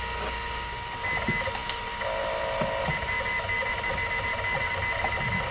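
A steady machine-like hum with constant whining tones over a hiss, dotted with faint ticks and clicks.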